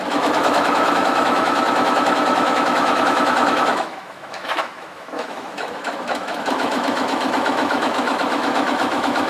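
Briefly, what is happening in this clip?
Electric domestic sewing machine stitching a straight seam through layered cotton fabric and zip tape.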